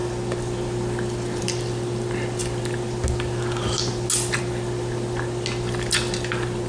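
Person eating seafood with the fingers: scattered short wet mouth clicks and smacks of chewing, the loudest about four seconds in, over a faint steady hum.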